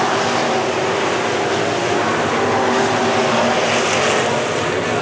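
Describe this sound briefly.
A pack of dirt-track sport modified race cars running at speed, several V8 engines overlapping, their pitch rising and falling as cars come through the turns.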